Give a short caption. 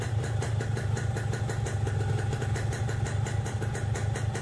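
Yamaha RX-King two-stroke single running through a CB16 'knalpot cebong' expansion-chamber exhaust.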